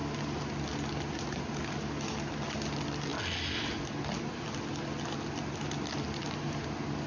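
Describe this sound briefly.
Plastic poly mailer bag rustling and crinkling in a few short bursts as it is handled and pulled open, over a steady low hum.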